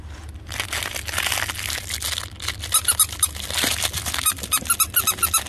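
A plush dog squeaky toy squeezed again and again, giving two runs of quick, high squeaks: a short run about halfway in and a longer one near the end.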